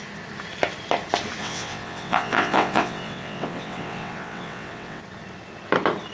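A metal spoon knocking and clicking against a plastic mixing bowl while scooping thick egg-mayonnaise mixture. There are three separate taps about half a second in, a quick run of four around three seconds, and a double tap near the end.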